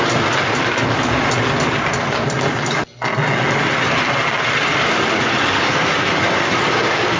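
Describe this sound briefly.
American Flyer S-gauge model train running on its track: a steady whirring rumble with light clicking from the wheels over the rail joints.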